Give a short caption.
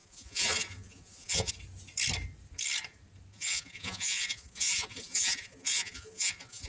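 Hand ratchet clicking in a steady run of short back-and-forth strokes as it loosens the 8 mm bolt holding a transmission speed sensor bracket.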